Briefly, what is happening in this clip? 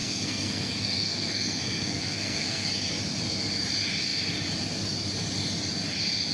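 Steady rumble and high whine of aircraft turbine engines on an airport apron.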